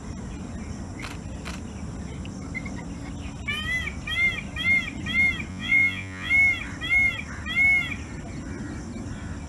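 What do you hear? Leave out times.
Peacocks calling loudly.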